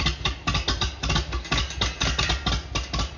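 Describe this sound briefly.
Tractor engine running, heard at its vertical exhaust stack with a hinged rain cap.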